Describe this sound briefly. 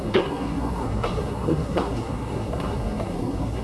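Irregular light clicks and knocks over steady low room noise, the small handling sounds of a hall between speakers.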